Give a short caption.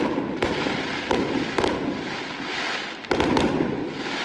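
Aerial firework shells bursting in a rapid, unbroken barrage.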